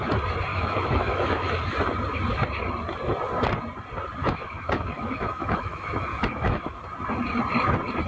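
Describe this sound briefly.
Passenger train running at speed, heard from an open coach window: a steady rumble of the coaches with a constant clatter of wheels on the track, easing briefly a few times.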